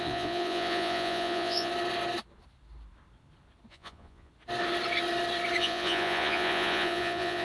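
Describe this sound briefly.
Wood lathe running with a steady hum while a turning gouge cuts into a spinning segmented mahogany-and-alder handle blank, giving a rough scraping, rasping sound.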